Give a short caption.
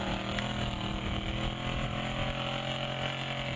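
Chevy pickup's engine running hard at high revs under heavy load as the truck plows through deep mud, its pitch wavering with the throttle.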